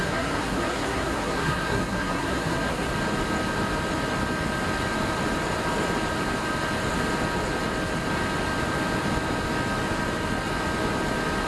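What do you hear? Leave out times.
Electric motor and propeller of an FPV model aircraft running at a steady throttle, heard from its onboard camera: several fixed tones that hold the same pitch throughout, over a loud, even rush of air.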